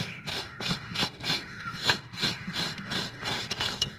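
Half a coconut being grated by hand on a traditional floor coconut scraper. The shell is drawn repeatedly across the serrated metal blade, giving a rasping scrape about four times a second.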